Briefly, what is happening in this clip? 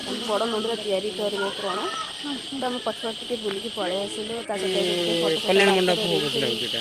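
People talking, over a steady high-pitched insect buzz.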